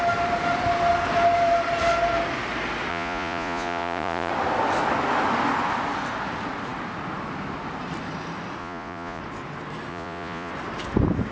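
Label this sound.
traffic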